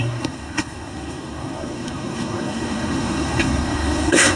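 Low, steady engine drone of a distant motor vehicle, with a few light clicks and one sharp knock near the end.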